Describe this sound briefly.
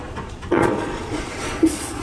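Irregular metallic clanks and knocks of a steel oil pan being handled and worked up into place against the underside of the engine block.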